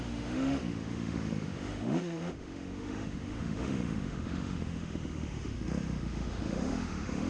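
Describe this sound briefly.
Dirt bike engine revving up and falling back again and again as it is ridden hard around a motocross track, heard close from a helmet-mounted camera.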